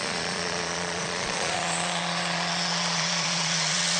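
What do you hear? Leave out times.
Case 2394 pulling tractor's turbocharged diesel engine running hard under load as it pulls the sled.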